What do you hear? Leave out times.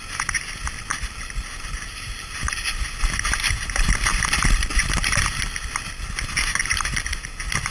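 Mountain bike riding fast down a dirt and gravel trail: wind buffeting the camera microphone, with the constant rattle and short knocks of the bike over the rough ground.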